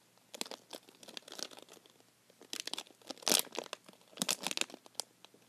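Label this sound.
plastic bag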